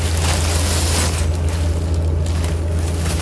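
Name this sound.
plastic bag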